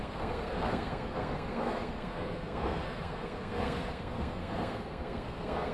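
Steady running noise of a Nankai electric train heard from inside the leading car: wheels rolling on the rails and the rush of air, swelling and easing a little without distinct clicks.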